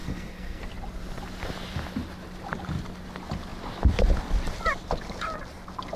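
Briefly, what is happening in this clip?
Jacket fabric rubbing on the microphone and scattered knocks on the boat as a freshly caught bass is handled.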